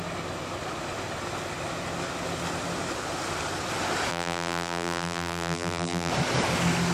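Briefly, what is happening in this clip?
Nissan Frontier pickup driving through a flooded trail: its engine runs steadily while water sloshes and splashes around the tyres.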